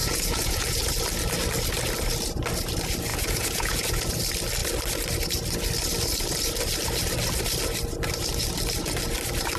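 Wire whisk beating eggs into pumpkin puree in a mixing bowl: a steady, fast ticking of the wires against the bowl with a wet slosh, broken by two very brief pauses.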